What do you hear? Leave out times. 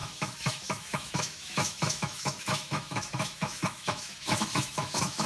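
Aztec dance drumming.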